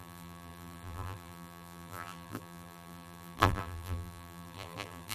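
A steady low electrical hum, with a scatter of short knocks and clicks about a second apart, the loudest about three and a half seconds in.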